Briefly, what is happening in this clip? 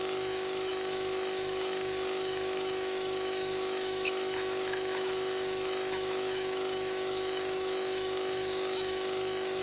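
Nestlings in a prothonotary warbler nest parasitized by a brown-headed cowbird begging as the adult warbler feeds them.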